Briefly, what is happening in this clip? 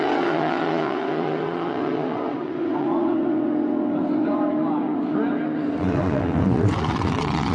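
Pro Outlaw 632 drag-racing door cars, naturally aspirated 632-cubic-inch big-block V8s, running at full throttle on the strip.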